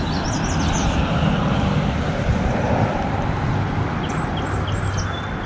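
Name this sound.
road traffic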